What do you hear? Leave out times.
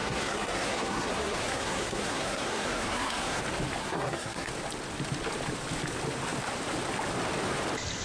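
Rain falling steadily on the pier and the sea, a continuous hiss.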